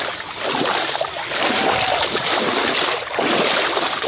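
Shallow muddy water sloshing and splashing as people wade through it and stir it up to drive the fish to the surface.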